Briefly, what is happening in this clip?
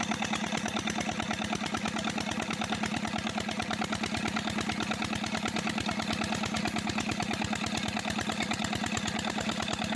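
Old Petter diesel engine running steadily under load, driving a tube-well water pump by a flat belt.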